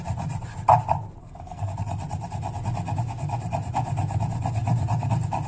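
A whole nutmeg rubbed in quick circular strokes on a rough, wet grinding plate: a steady, even scraping as it is ground into paste. One brief louder knock about half a second in.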